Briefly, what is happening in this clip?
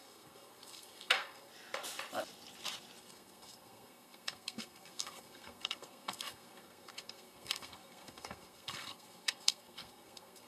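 Scattered light clicks and taps of a spoon against a mixing bowl and baking tray as clumps of sticky dough are dropped onto the tray.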